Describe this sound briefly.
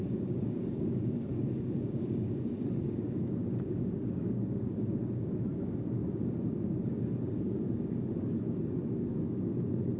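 Cabin noise of an Embraer 190 airliner in flight: a steady, even rumble of its engines and airflow heard from inside the cabin.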